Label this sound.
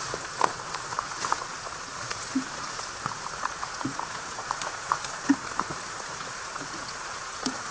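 rain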